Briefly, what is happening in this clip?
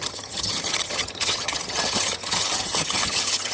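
Tissue paper crinkling and rustling as it is handled and folded.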